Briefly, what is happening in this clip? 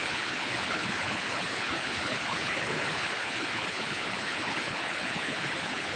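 A river in flood after heavy rain, its fast, muddy water rushing and churning over rocks in a steady rush of water noise.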